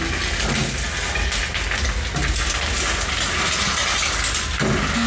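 Egg frying in hot oil in a small non-stick pan: a steady sizzle with scattered crackles and clicks.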